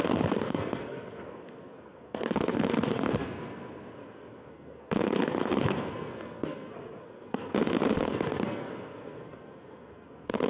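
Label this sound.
fireworks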